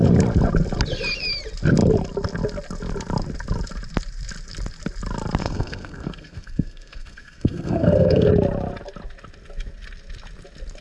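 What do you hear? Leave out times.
Muffled underwater sound picked up through a camera housing.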